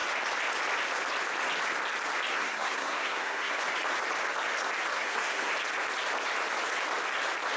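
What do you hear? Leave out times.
Audience applauding steadily, a dense sustained clapping in a large hall.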